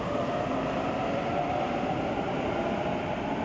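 Electric double-deck suburban train moving along an underground station platform: a steady rumble of wheels and running gear with a faint motor whine that rises slightly and then falls.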